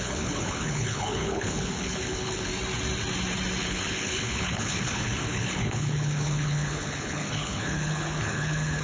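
Laser cutting machine at work on an acrylic sheet: a steady hiss under the motor hum of the moving head, whose tones step and change as it travels. A few sharp clicks come about one and a half, four and a half and five and a half seconds in.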